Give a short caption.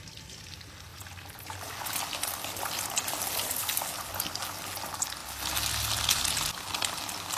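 Eggs frying in oil in a pan, sizzling while a spatula stirs them.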